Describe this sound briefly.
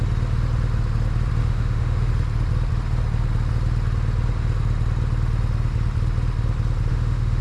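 BMW R nineT Pure's 1170 cc air/oil-cooled boxer twin running steadily at constant revs, heard from a helmet-mounted camera. The engine note holds the same pitch throughout, with no revving or gear changes.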